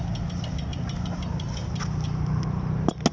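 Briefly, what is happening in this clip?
A steady low engine-like hum.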